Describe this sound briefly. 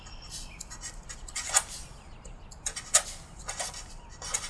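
Marker pen drawing and writing on the board: a quiet string of short, separate strokes over a low, steady room hum.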